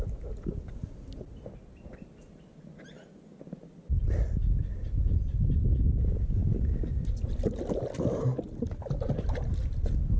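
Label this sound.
water splashing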